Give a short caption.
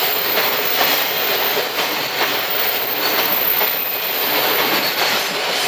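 A freight train of empty Koki container flatcars rolls past close by, its steel wheels clattering rhythmically over the rail joints.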